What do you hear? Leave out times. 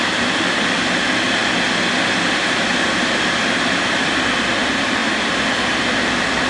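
Jet engines of a Boeing 777 airliner idling on the apron after start-up, a steady rushing noise with a faint high whine.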